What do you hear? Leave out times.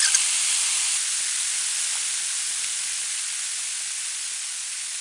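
A steady high hiss.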